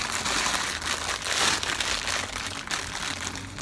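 Clear plastic bag crinkling continuously and irregularly as it is handled and pressed against the body.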